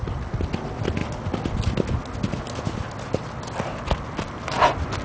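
Quarter Horse stallion's hooves drumming on the dry pasture ground as it gallops up close, an irregular run of hoofbeats. About five seconds in there is one short, louder rushing sound.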